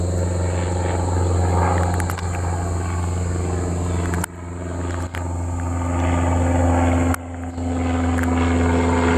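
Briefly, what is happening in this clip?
Piston engine and propeller of a single-engine high-wing light airplane droning overhead.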